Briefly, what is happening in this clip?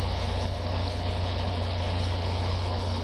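VIA Rail F40PH-2 diesel locomotives standing and running steadily, their EMD two-stroke V16 engines making a loud, steady low drone.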